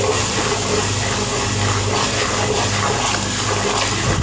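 Semolina roasting in ghee on a low flame, sizzling faintly while a silicone spatula stirs it around the pan. A short low thump about four seconds in.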